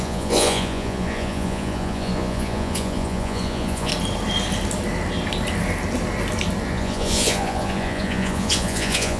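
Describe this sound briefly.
Fingers mixing and squeezing rice with mashed potato and thin masoor dal on a steel plate, making scattered short wet clicks and squelches, with chewing, over a steady low hum.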